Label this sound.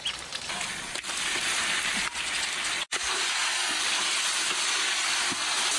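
animal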